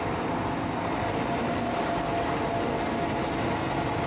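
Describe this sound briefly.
Sawmill band saw running steadily as it rips red meranti timber into boards, with a high blade hiss that comes and goes as the wood passes through the cut.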